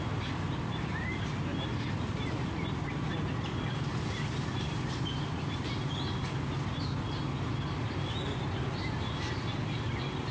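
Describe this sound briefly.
Outdoor forest ambience: scattered short bird chirps over a steady high-pitched hum and a low background rumble.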